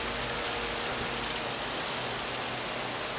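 Steady hiss of water from a thin waterfall spilling down a rock face and splashing at its base.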